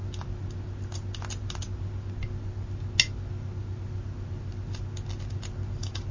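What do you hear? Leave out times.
Metal spoon scraping and tapping inside a small plastic pot of cream makeup as the product is dug out.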